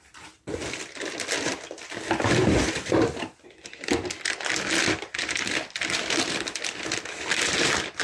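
Packaging crinkling and rustling as a heavy boxed furniture piece is pulled out and unwrapped, with a couple of dull knocks about three seconds in.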